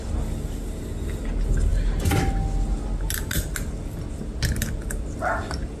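Scattered light metallic clicks and knocks of a hand tool being fitted into a Brembo brake caliper piston and handled on the caliper. One knock, about two seconds in, rings briefly.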